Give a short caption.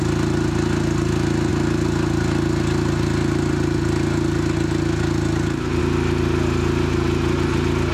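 A rally car's engine idles steadily.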